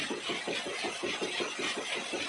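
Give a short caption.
Engine lathe turning a steel bevel pinion blank, the cutting tool facing it and throwing off curling blue chips: a steady machining sound with a fast, even pulsing.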